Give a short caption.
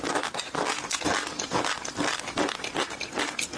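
Close-miked chewing of a mouthful of peanut-sauce-coated food.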